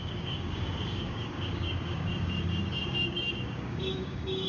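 Street traffic: passing vehicles' engines rumbling steadily.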